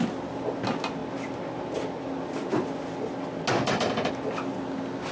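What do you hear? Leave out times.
Metal spatula clinking and scraping against a stainless steel skillet as raw hamburger patties are pushed into place. There are three short clusters of clanks.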